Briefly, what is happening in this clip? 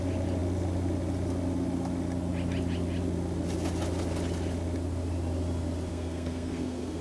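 A steady low motor hum with a fainter tone that slowly falls in pitch.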